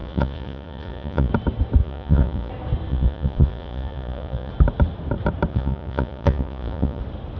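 Runners' footfalls on a rubberized indoor running track: irregular thuds and sharp slaps as shoes strike the surface close by, over a steady background hum.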